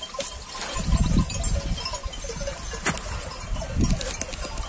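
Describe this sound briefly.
Bells on a grazing flock of sheep, many small clinks and tinkles overlapping without pause.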